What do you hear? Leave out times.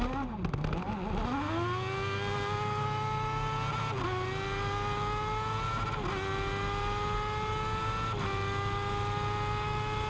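1000cc superbike engines in Formula 1000 race cars at high revs.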